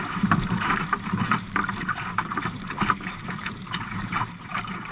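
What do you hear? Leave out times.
Water splashing and slapping against the hull of an Optimist sailing dinghy under way in choppy water: a steady rush broken by many irregular knocks and splashes.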